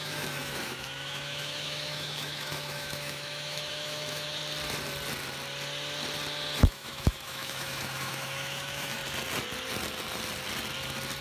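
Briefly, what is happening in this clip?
Homemade electric string trimmer, a repaired electric motor spinning nylon cutting line, running steadily while cutting grass, its hum dipping in pitch now and then.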